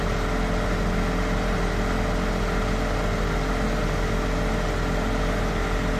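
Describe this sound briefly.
360-horsepower diesel engine of a MAN truck carrying a Schwing Stetter S36X concrete pump, running steadily.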